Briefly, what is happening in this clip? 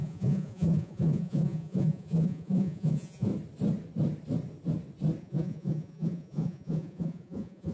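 Steam locomotive of Deutsche Reichsbahn class 35 chuffing past under steam.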